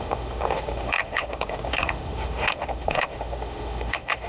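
About eight sharp metallic clicks and clinks at irregular intervals, some in quick pairs, as the wire fan guard and fan assembly are handled and set on the condenser's sheet-metal top.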